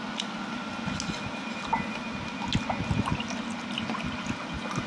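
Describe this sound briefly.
Iced tea poured from a plastic bottle into a glass mug, with scattered small splashes and plops of liquid.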